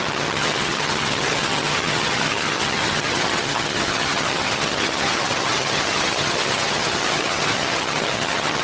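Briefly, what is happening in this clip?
Steady rushing water, an even hiss that holds unchanged throughout, with a few faint ticks here and there.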